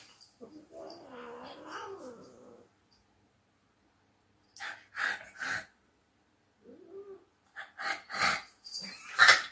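A tabby cat gives a drawn-out, wavering yowl of protest for about two seconds, then a shorter one about six and a half seconds in. The calls are the sound of an annoyed cat being teased when it wants to sleep. Short rustling and handling noises come in between, clustered near the end.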